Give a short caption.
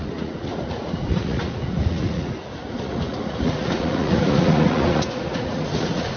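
Amtrak Keystone train of Amfleet coaches with an AEM7DC electric locomotive passing at speed on electrified main line.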